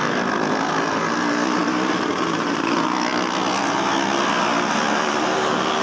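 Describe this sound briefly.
Motorcycle engines held at high revs as riders circle the wooden wall of a well-of-death pit, the pitch rising and falling over and over as they run around the drum.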